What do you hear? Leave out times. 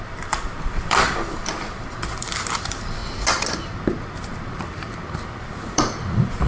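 Hands handling trading cards and plastic card sleeves on a tabletop: soft rustling with several sharp clicks and taps.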